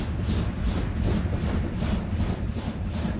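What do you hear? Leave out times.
Steam tank locomotive working a train past at speed.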